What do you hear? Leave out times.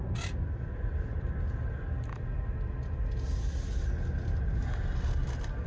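Car cabin noise while driving slowly: a steady low rumble of engine and tyres on the road, with a couple of light clicks.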